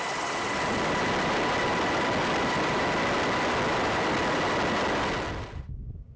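Steady machine noise, a dense rumble and hiss with a faint high whine, fading out about five and a half seconds in.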